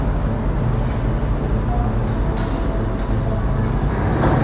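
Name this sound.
traffic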